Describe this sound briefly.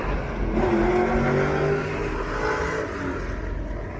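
Mercedes-Benz 500 SEC's V8 revved through its dual exhaust.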